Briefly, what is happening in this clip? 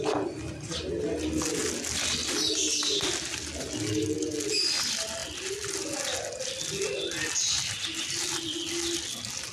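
A dove cooing in a long series of short, repeated notes, with small birds chirping higher now and then.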